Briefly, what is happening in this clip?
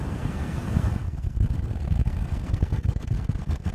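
Ford Model T's four-cylinder engine running as the car drives along, running smoothly.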